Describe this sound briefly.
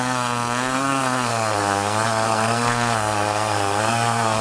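A 52cc two-stroke Chinese chainsaw on an 18 inch bar cutting through willow logs at high revs, the engine pitch wavering up and down as it works under load.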